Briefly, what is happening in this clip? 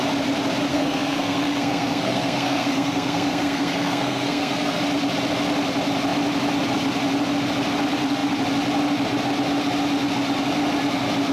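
An engine idling steadily at one even pitch, without revving.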